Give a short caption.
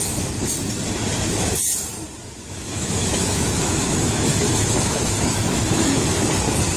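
Freight train of tank cars and covered hopper cars rolling steadily through a grade crossing, its steel wheels running on the rails.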